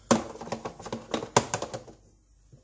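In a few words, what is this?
clicks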